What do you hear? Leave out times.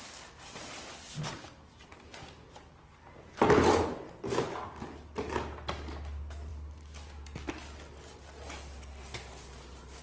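Paint roller on an extension pole rolling wet enamel paint over rough concrete, a soft rubbing hiss with small scrapes.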